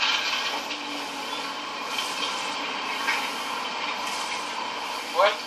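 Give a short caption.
Street traffic noise from a film soundtrack.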